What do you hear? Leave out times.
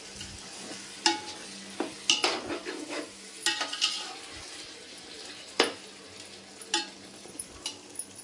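Perforated metal ladle stirring chicken in thick masala gravy in a large metal pot, scraping and knocking against the pot several times.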